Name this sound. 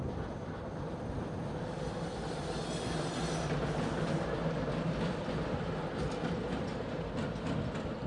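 diesel locomotive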